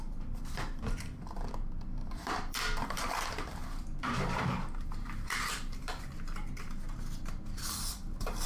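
Scattered short rustles and clicks of trading cards and their packaging being handled, in irregular bursts with a few sharper clicks a few seconds in.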